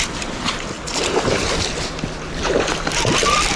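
Intermittent splashing water as a hooked trout thrashes at the river surface.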